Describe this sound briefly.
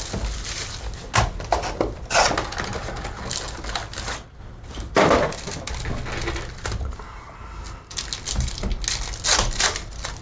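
Cardboard trading-card hobby box being opened and its foil card packs handled.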